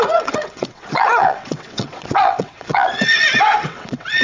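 Short pitched animal-like calls, one about every second, each bending up and down in pitch, with sharp clicks between them.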